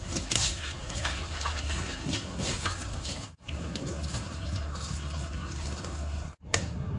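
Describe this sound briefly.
Kitchen tap water running into a stainless steel sink while hands are rinsed under it, cut off abruptly a few times.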